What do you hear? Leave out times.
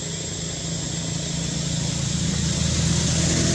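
A motor vehicle passing.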